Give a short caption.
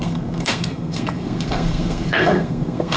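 Small plastic bag being handled and crinkled.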